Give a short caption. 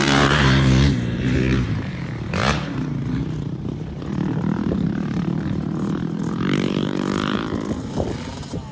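Dirt bikes running around a motocross track, their engines rising and falling as the riders work the throttle.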